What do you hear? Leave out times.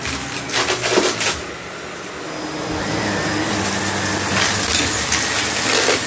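Shark upright vacuum cleaner running steadily over a shag rug, with crunching and rattling now and then as hidden debris in the pile is sucked up.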